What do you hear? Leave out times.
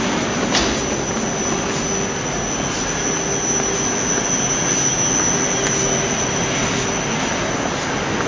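Railway platform ambience beside a standing Nightjet sleeper train: a steady high-pitched whine and a lower on-and-off hum from the coaches, with scattered light clicks and a murmur of voices.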